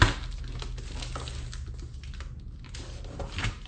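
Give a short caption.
A cardboard shipping box being opened by hand: flaps tearing and scraping, and the plastic wrapping inside crinkling. Several sharp knocks of cardboard are heard.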